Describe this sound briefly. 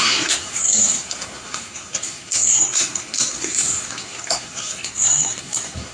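Close wet chewing, lip smacks and small mouth clicks of someone eating soft momo dumplings with her hands.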